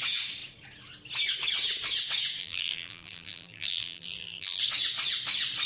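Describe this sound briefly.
A group of budgerigars chirping and squawking in bouts of rapid, high-pitched chatter.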